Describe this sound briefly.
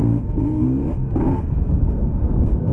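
Motocross bike engine heard from on board, running hard and revving up and down over and over as the rider accelerates, shifts and backs off on the track.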